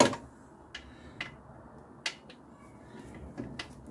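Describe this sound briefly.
Scattered sharp metallic clicks and clanks of a socket wrench and deep socket being worked on the alternator's lower mounting bolt.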